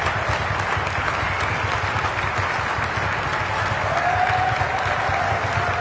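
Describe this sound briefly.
Large concert-hall audience applauding steadily.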